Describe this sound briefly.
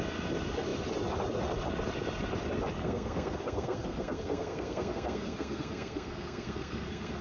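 Motorcycle riding along a road, its engine running under wind noise on the microphone.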